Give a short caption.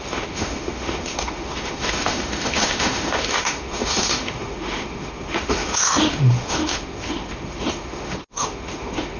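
Close-up chewing and crunching of chicharon (crispy fried pork rinds), in irregular bites with a few louder crunches.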